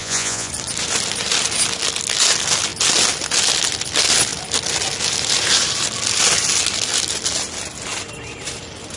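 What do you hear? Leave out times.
Thin clear plastic packaging crinkling and rustling as a cloth chunri is handled and drawn out of it.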